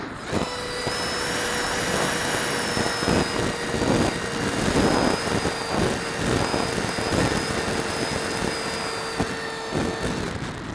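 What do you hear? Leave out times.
A Radjet model's 3800kv brushless electric motor spinning a small 5x5 propeller at high revs, heard through its onboard keyfob camera.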